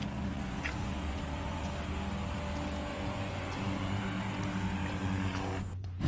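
A steady low motor hum with an even, engine-like drone. It drops out briefly near the end and comes back louder.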